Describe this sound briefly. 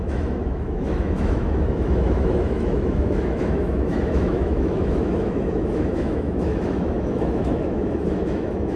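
New York City subway train pulling out of the station and passing by: a steady rumble of wheels on rail with repeated clicks over the rail joints.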